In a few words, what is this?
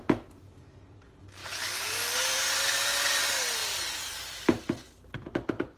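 electric drill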